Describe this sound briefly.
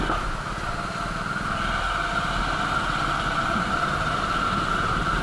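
Motorcycle engine running steadily at low riding speed, with a steady high whine over the engine.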